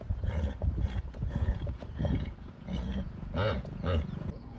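A group of Marwari horses walking on a dirt track, hooves thudding unevenly, with two short loud snorts from a horse about three and a half and four seconds in.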